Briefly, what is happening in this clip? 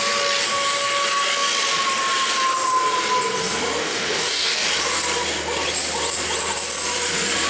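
Radio-controlled rear-wheel-drive drift cars sliding around the track. A steady hiss of tyres scrubbing sideways on the surface runs under a high motor whine that comes and goes and dips in pitch.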